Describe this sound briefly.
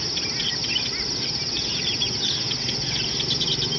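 Steady high-pitched insect chorus.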